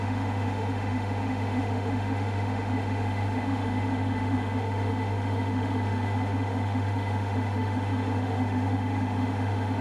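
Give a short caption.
Milling machine running steadily while a 1/8 inch end mill cuts through a metal casting.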